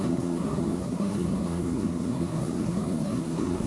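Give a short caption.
Outboard motor on a small fishing boat running at speed, a steady engine drone over the rush of water and wind.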